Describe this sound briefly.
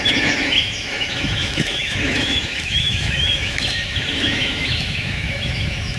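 Many birds chirping and calling at once, a dense continuous chorus of short high notes, with a faint low rumble underneath.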